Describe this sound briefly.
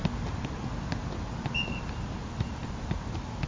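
Soccer ball juggled in keep-ups.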